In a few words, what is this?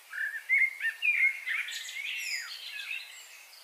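bird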